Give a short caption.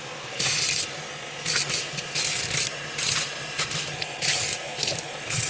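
Scrub brush scrubbing a dirty sink basin under a running tap, in repeated scratchy strokes over the hiss of the water.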